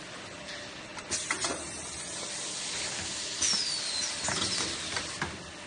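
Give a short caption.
Semi-automatic roll-packing machine cycling, with mechanical clatter throughout.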